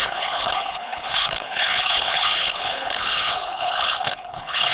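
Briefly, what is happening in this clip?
Onboard sound of a Team Associated B5M 2WD electric RC buggy racing on a dirt track: the Nosram Comet HD motor and drivetrain whine, rising and falling in pitch with the throttle, over a steady rush of tyres and loose dirt. Sharp knocks and clacks come again and again as the chassis takes the bumps.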